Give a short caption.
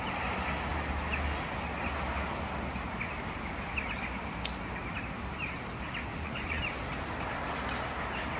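A large flock of birds calling, many short overlapping calls throughout, over a steady low rumble.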